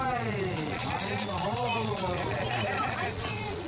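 Voices at a hibachi grill with no clear words: a long falling vocal glide at the start, then a quick run of about a dozen sharp clicks, roughly six a second, between about one and two seconds in, over a steady low hum.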